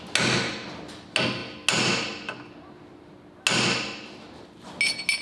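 Hammer striking a cold chisel against a steel axle-seal wear ring to cut it loose from the hub. There are four heavy blows, each ringing and dying away, then a quick run of lighter metallic taps with a high ring near the end.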